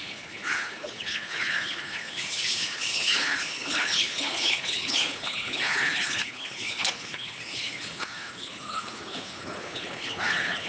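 Many birds calling at once: short chirps and calls that overlap and keep coming.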